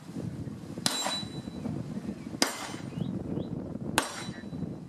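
Three pistol shots, about a second and a half apart.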